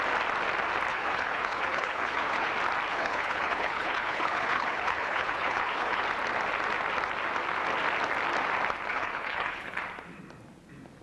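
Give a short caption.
Audience applauding.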